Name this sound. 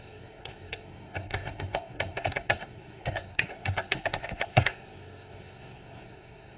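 computer keyboard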